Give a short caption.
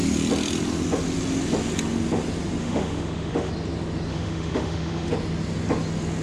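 A spinning rod casting a small crankbait.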